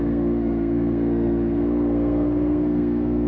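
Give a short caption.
1993 Suzuki GS500E's air-cooled parallel-twin engine, loud through a Takkoni slip-on exhaust with the dB killer removed, running on the move. It holds a steady cruise.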